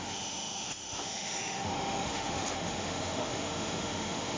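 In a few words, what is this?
stud welding machine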